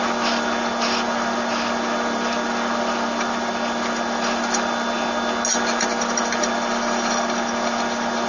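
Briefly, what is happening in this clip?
Scattered small metallic clicks and clinks, about five over the stretch, as parts and hand tools are handled inside a bare cast-iron 7.3 Powerstroke diesel block, over a steady low hum.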